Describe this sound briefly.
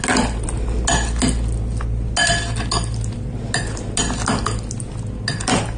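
Metal spoon clinking against a glass bowl while mixing ravioli with pesto.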